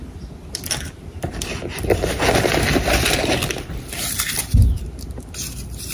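Wrappers of individually wrapped Luden's throat drops crinkling and rustling as a handful is pulled out of a small zippered pouch, with one soft thump about four and a half seconds in.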